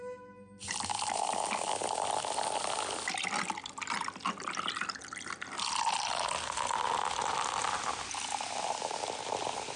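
Sparkling water poured from a plastic bottle into a tall glass of ice, splashing and fizzing. There are several sharp clicks about halfway through, and the fizz fades near the end.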